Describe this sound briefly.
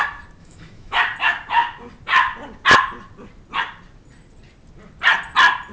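Two-month-old Sheltie (Shetland Sheepdog) puppy barking in play while chasing for its toy: short yapping barks in three bouts, about a dozen in all.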